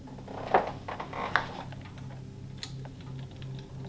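A few light clicks and soft knocks over a steady low hum.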